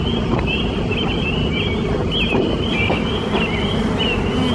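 Honeybees buzzing faintly around an open-air bee yard, under a steady chorus of short, repeated high chirps.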